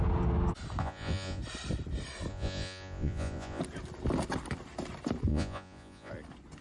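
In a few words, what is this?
footsteps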